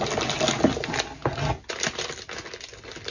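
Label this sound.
plastic bag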